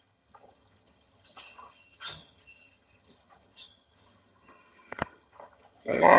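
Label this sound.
cow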